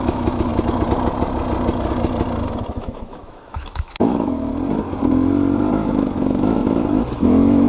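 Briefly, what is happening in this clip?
Dirt bike engine ridden along a rough trail, its revs rising and falling with the throttle.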